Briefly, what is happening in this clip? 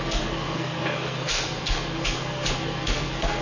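Stone pestle pounding lemongrass and garlic in a stone mortar.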